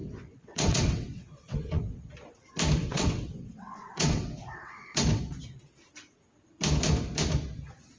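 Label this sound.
impacts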